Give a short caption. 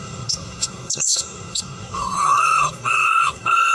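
Baby long-tailed macaque calling.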